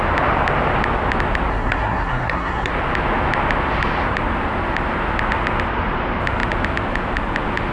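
Steady outdoor background noise, like a distant traffic hum, with many quick, light, irregularly spaced ticks over it.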